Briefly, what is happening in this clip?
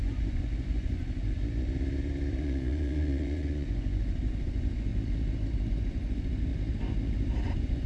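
Sport motorcycle engine running at low speed, with wind rumbling over the microphone.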